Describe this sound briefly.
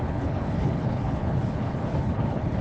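Steady low rumble of a car's road and engine noise, heard inside the cabin while driving.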